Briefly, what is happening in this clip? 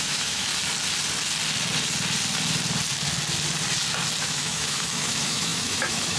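Mussel omelettes (hoy tod) sizzling steadily in hot oil on a large flat pan.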